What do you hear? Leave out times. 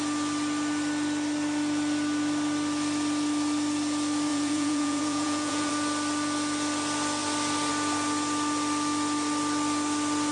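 Steady machinery drone with a strong hum and a hiss, unchanging throughout, typical of equipment running in a chiller plant room.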